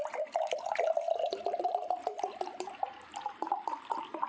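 Tea poured from a large plastic bottle into a glass mason jar, glugging and splashing, its pitch rising steadily as the jar fills.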